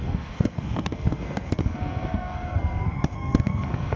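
Fireworks display: frequent sharp bangs and crackling from bursting shells over a constant low rumble. From about two seconds in, several held whistling tones sound above it.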